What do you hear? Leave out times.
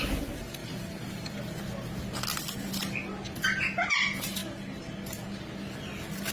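Indian ringneck parakeet biting and tearing at fresh leafy greens with its beak.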